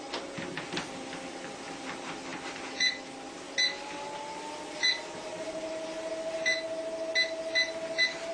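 Electric treadmill running with a motor whine that slowly rises and falls in pitch, while the console sounds about eleven short single beeps, coming faster near the end.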